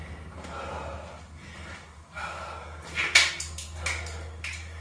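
A woman breathing hard, winded from a cardio interval, in slow repeated breaths. A few sharp clicks come about three seconds in.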